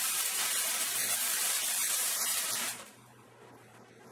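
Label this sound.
welder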